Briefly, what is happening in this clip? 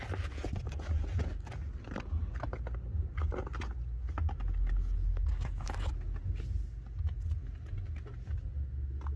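A chinchilla moving about on a fabric playpen floor: irregular light scratching, rustling and crinkling noises from its feet on the cloth, coming and going throughout.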